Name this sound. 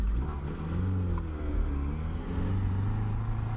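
car engine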